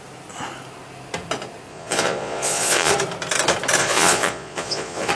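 Metal baking tray clattering and scraping as it is slid onto an oven's wire rack: a run of rattling clicks and knocks, loudest about three seconds in.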